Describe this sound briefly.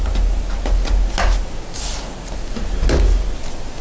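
Hands handling a book-style box-set case of card and paper: a handful of light clicks and taps with a few brief papery rustles and dull low bumps as the insert is slid in and the case is closed.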